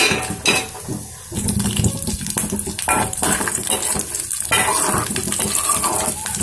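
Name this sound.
frying pan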